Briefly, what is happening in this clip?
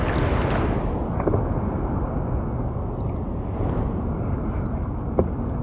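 Sea water lapping and sloshing against a surfboard, with a steady low rumble of wind on the microphone.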